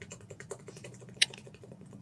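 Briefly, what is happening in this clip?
Typing on a MacBook laptop keyboard.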